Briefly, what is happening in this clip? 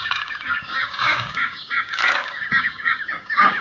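Domestic fowl calling over and over in short honking calls.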